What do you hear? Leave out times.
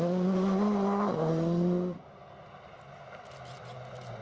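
Two rally cars driven hard, one after the other.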